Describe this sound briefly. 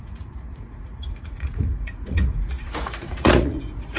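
Scattered clicks and light rattling from handling a mini-fridge thermostat and multimeter test leads as its dial is turned.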